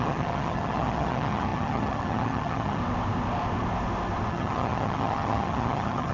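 Steady, loud running noise of a moving electric train, heard from on board: wheels rolling on the rails under a low drone and rumble, with no pauses.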